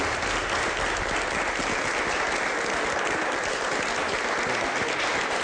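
A group of people clapping their hands: steady applause.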